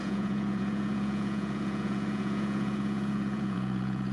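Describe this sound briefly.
Massey Ferguson tractor's diesel engine running steadily while pulling a working McHale round baler.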